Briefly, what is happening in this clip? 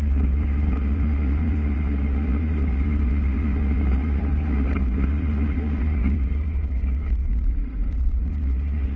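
Polaris ATV engine running steadily under way, heard close from its front rack, with a heavy low rumble.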